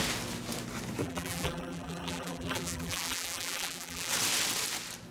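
A clear plastic liner bag crinkling and rustling as it is handled and pulled open inside a cardboard box of frozen beef marrow bones.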